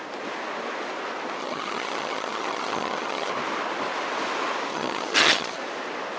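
Steady rushing noise of a bushfire firestorm, with strong wind buffeting the microphone. One short, loud crack comes about five and a half seconds in.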